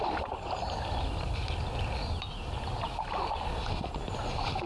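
Double-bladed paddles stroking and splashing through the water alongside an inflatable canoe, with a few small clicks and knocks.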